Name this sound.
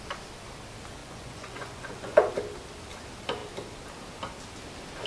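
engine parts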